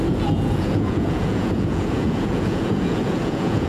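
Steady low rumble of an R179 subway car running at speed, heard from inside the car: wheels on the rails and the car body.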